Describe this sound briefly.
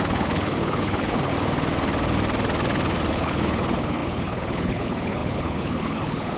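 MV-22 Osprey tiltrotors running on the ground, their twin turboshaft engines and proprotors making a steady loud roar.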